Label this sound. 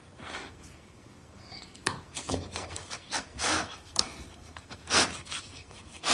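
dog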